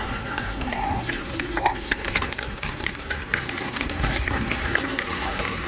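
Sparse, scattered hand clapping from a small outdoor audience, with brief snatches of people's voices and a steady high hiss underneath.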